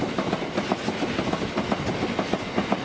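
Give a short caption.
A Class 66 diesel freight locomotive running past.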